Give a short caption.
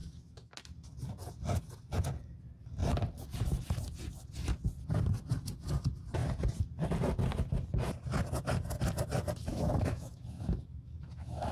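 Shoelaces pulled and slid out through the metal eyelets of a leather sneaker, with scraping, rustling and small taps as gloved hands handle the shoe.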